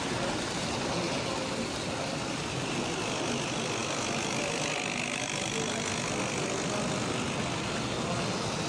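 Tri-ang TT model trains running round the layout close by: a steady whir of small electric motors and wheels on the rails, with a murmur of voices behind.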